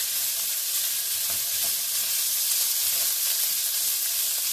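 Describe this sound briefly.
Shredded chicken, carrots and green beans frying in oil in a nonstick frying pan, a steady sizzle.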